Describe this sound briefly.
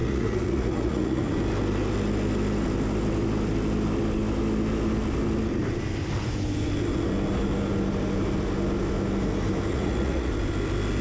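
Honda Big Red ATC 200 three-wheeler's single-cylinder four-stroke engine running under way, its pitch rising and falling with the throttle.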